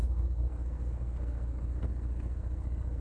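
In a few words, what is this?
boat engine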